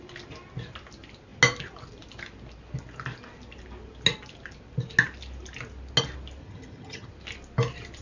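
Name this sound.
spoon and bowl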